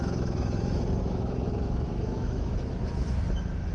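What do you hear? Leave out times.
Street traffic: motorbikes and cars running past with a steady low rumble.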